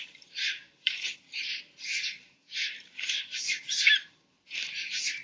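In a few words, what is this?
animal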